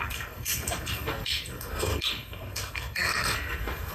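Metal spoons clicking and scraping against ceramic bowls and a metal serving tray during a meal, with mouth noises of eating and a brief low sound near the end.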